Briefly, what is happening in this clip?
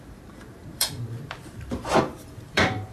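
Small hammer tapping on a 1950 Harley-Davidson Panhead rocker box: a string of sharp metallic taps at irregular spacing, some single and some in quick clusters. The taps are to shift tight dowels so the rocker parts can move freely.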